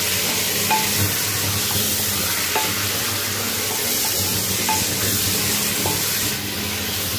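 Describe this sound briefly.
Raw mutton frying in hot oil in a pot.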